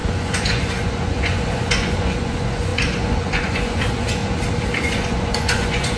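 Light, irregular ticking, about a dozen faint ticks at uneven intervals, over a steady low hum and a faint steady tone.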